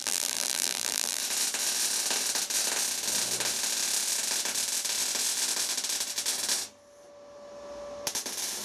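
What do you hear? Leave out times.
MIG welding arc crackling steadily as a seam is run on steel plate.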